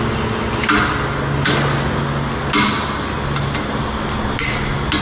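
Sharp metallic clicks from a long click-type torque wrench with a 32 mm socket being pulled on the plug's stud bolts, five clicks at irregular intervals, over a steady low hum.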